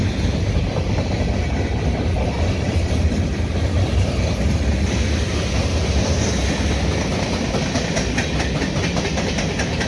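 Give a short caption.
CSX freight train of tank cars and covered hoppers rolling past steadily: a continuous rumble of the cars with the clickety-clack of their wheels over the rail joints.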